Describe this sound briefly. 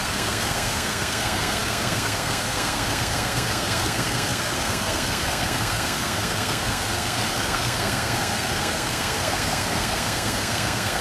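Water rushing steadily along a narrow concrete irrigation channel, an even hiss with no distinct splashes.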